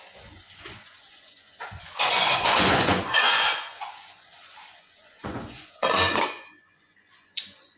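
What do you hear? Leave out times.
A utensil stirring and scraping in a metal cooking pot of food on the stove, with sharp clanks against the pot, some much louder than others.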